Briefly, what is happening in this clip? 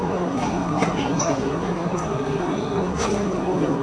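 Tram running along the track, heard from aboard: a steady rumble with scattered clicks of the wheels on the rails and a hum that fades in and out.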